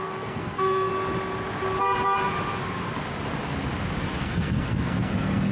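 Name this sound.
tram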